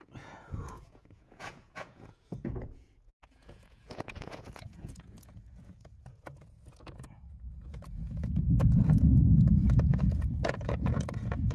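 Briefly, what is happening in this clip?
Irregular clicks, taps and scrapes of a screwdriver and plastic trim at a Citroën C4 Grand Picasso's pollen filter housing.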